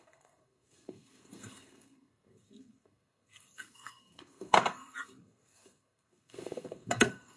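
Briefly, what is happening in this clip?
Sharp snips and clicks of wire cutters trimming component leads, with metallic clinks and knocks as the aluminium heatsink assembly is handled.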